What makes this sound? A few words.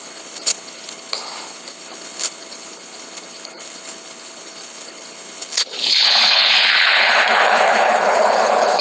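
rifle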